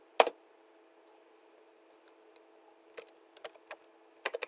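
Computer keyboard being typed on in scattered keystrokes: one sharp key click near the start, a few more after about three seconds, then a quick run of several near the end.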